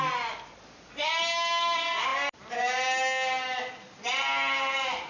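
Young farm animals bleating: a string of loud, long calls, each about a second long, separated by short pauses.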